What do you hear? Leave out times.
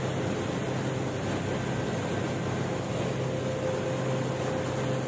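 A ferry's engine running with a steady low hum under the constant rush of water churned up along the hull.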